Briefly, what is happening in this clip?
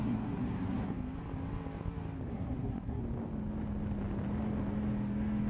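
Dirt-track Sportsman race car's engine heard from inside the cockpit.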